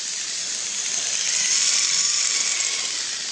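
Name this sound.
toy train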